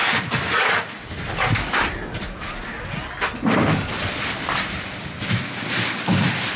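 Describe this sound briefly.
Plastic wrapping rustling and crinkling as it is pulled off a large speaker cabinet in its cardboard box.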